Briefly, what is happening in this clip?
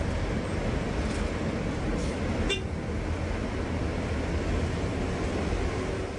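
A bus heard from inside its cabin: engine and road noise, loud and steady.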